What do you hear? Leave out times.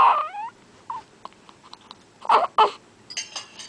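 Two-week-old newborn fussing: scattered short whimpers and grunts.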